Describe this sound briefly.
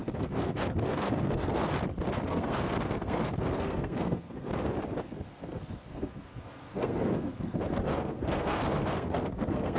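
Strong, gusting wind buffeting the microphone in uneven blasts with brief lulls, over rough storm sea surging against a rocky shore.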